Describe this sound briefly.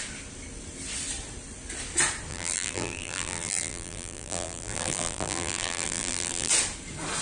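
Hand tools at work on the sink build: scattered knocks and scrapes.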